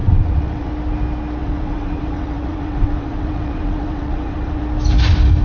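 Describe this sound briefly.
Echigo Tokimeki Resort sightseeing diesel railcar at the platform: a steady engine hum.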